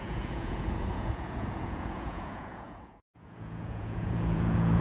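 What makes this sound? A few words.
vehicle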